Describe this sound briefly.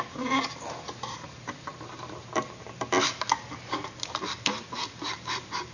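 Utility knife blade scoring a strip of hard plastic: a quick run of short, even scraping strokes.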